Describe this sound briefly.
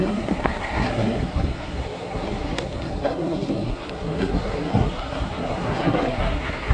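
Riding noise from a camera mounted on an electric mountain bike: wind buffeting and tyre rumble over a bumpy dirt trail and boardwalk, with frequent jolts and rattles.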